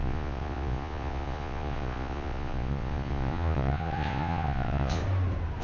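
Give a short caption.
Steady low rumble of the ferry's engines heard inside the wheelhouse.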